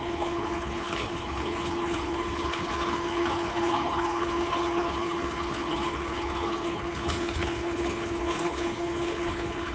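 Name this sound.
crane hoist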